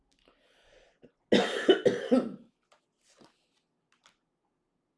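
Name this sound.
cough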